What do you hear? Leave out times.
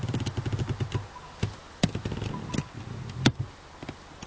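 Handling noise from a clunky old camera tripod: irregular clicks, knocks and low rattling as it is moved.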